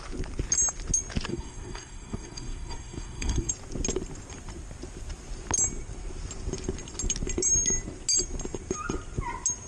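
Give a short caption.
Metal ID tags on a dog's collar clinking and jingling irregularly as the dog walks, over low bumping and rubbing of the camera strapped to the collar.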